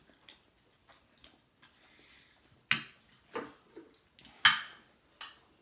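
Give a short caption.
Spoon and fork clinking and scraping against dinner plates while eating.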